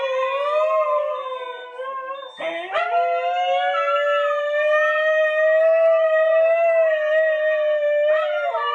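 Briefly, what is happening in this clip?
A husky howling in long, drawn-out notes, each new howl starting with an upward slide in pitch, with short breaks a few times. The howling is set off by a mobility scooter being reversed.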